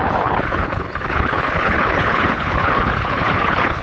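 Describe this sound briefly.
Wind rushing and buffeting over the microphone of a rider moving along the road, with low, irregular rumbling gusts.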